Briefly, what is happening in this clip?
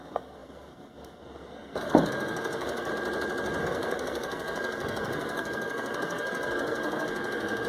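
Electric sewing machine stitching the curved seam of a fabric pocket.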